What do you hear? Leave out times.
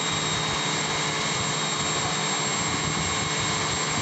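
Steady machinery noise: an unchanging drone with a thin high whine running through it.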